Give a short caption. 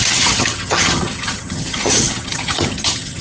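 Rustling and scattered light taps of paper and plastic packaging being handled.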